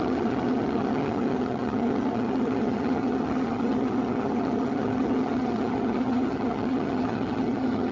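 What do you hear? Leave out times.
Belt-driven circular saw bench running with a steady whine of several pitches as a log is fed into the blade.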